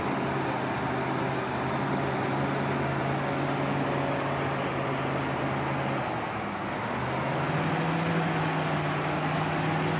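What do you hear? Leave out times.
Oshkosh heavy military truck's diesel engine running under load as it crawls through mud.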